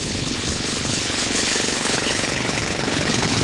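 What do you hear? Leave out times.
Laser 180 four-stroke glow engine of a large-scale model Tiger Moth biplane ticking over at idle with a fast, even chugging as the plane lands and rolls out on grass.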